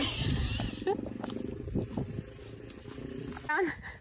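A person in jeans sliding down a plastic playground slide: a juddering, buzzing rub of fabric against plastic, loudest at the start and fading over about three seconds. A short voice is heard near the end.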